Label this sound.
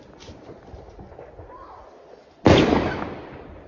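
firework rocket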